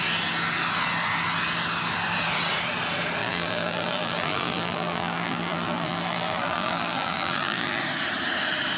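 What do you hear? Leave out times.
Jet fighter's engine running loud and steady.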